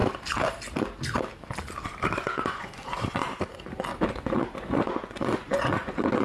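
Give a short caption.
Hard ice being bitten and chewed, picked up close by a lapel microphone.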